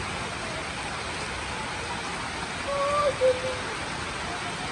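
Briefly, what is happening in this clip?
Steady rain falling, an even hiss.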